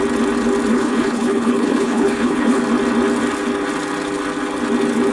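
Warco metal lathe running at a steady speed, its motor and headstock giving a steady hum with several held tones.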